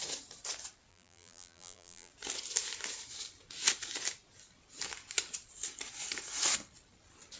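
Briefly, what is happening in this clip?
US dollar bills rustling and crinkling as they are handled and counted, in a run of short, irregular bursts.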